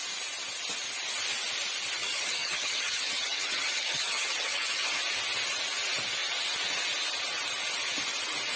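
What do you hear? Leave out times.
Chopped amaranth leaves (cheera) tipped into hot oil in a kadai, sizzling and hissing loudly and steadily. The sizzle starts suddenly as the greens hit the oil.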